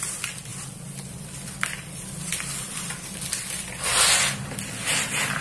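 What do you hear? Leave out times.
Dry red dirt crumbling and crushed between fingers, giving soft crackles and a grainy, powdery hiss.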